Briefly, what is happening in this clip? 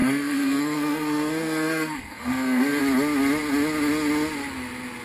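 Motorcycle engine revving hard and easing off, its pitch climbing again and again and dropping back as the rider accelerates and shifts.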